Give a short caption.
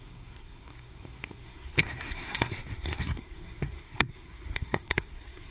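Steady hiss of airflow in a glider cockpit.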